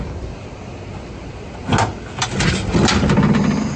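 Latch of an aluminum diamond-plate toolbox being released and the lid lifted open: a sharp metallic click about two seconds in, then more clicks and a rattle of the metal lid around three seconds in, the loudest part.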